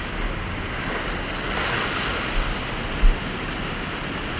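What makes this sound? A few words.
ocean surf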